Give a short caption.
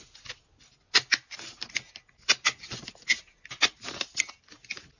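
Small plastic items being handled and set down on a plastic tray, among them gel pens with keychain charms and plastic-wrapped packets. Irregular sharp clicks and taps with light jangling of the charms, and short spells of plastic packaging rustling.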